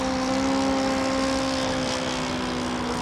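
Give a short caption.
Home-built radio-controlled model airplane in flight, its motor and propeller giving a steady drone that wavers slightly in pitch.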